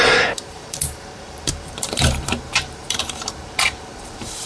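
Light clicks and taps of hard plastic and die-cast toy robot figures being handled, their parts and a small weapon being fitted into storage. The clicks are scattered and irregular, with a few sharper ones about a second in, a little after two seconds and near four seconds.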